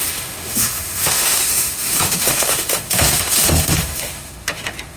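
Plastic wrapping crinkling, then a few sharp knocks about three seconds in and a run of light clicks as keys on the Tandy 10's keyboard are pressed; some of the keys need work.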